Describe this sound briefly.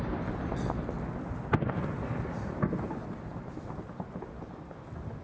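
Deep boom of a 10-gou (about 30 cm) aerial firework shell bursting.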